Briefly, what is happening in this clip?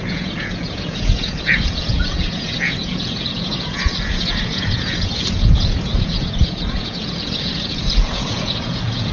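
Outdoor background with short bird calls now and then, heard as quacking. A few low thumps stand out.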